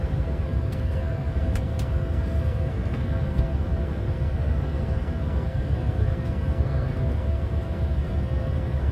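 Steady flight-deck noise of a Bombardier Challenger 350 jet in descent: the rush of airflow and the hum of its Honeywell HTF7350 turbofans, with a few steady tones over it. A few faint clicks about one and a half seconds in.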